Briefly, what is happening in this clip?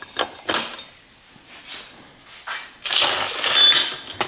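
Steel bolts, washers and plates clinking against each other and a steel table as they are fitted together by hand.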